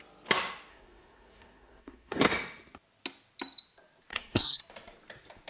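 A drip coffee maker being set going. Poured water ends right at the start, two knocks follow about a second and two seconds in, and then two presses on the control panel each give a click and a short high beep, about a second apart.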